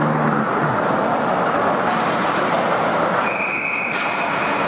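Steady, loud noise of an indoor ice rink during a hockey game, with no clear voices. About three and a half seconds in, a steady high tone sounds for about a second.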